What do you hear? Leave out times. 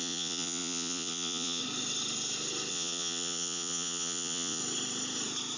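Small petrol engine of a MaxGreen cylinder (reel) lawn mower running steadily under load while cutting grass.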